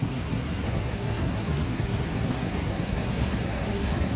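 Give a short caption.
Twister Falls on Eagle Creek.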